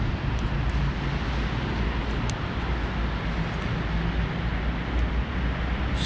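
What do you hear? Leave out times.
Steady low rumble and hiss of outdoor background noise.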